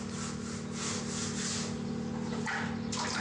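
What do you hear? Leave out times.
A brush scrubbing the wet, dirty fiberglass inside of a water tank, in irregular rasping strokes, with a steady low hum underneath.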